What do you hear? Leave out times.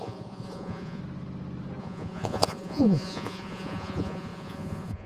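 Cricket bat striking a leather ball.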